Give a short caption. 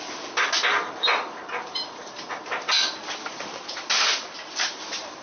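Irregular metallic clanks and clatters of tools and steel panels being handled against a car's bare steel body shell.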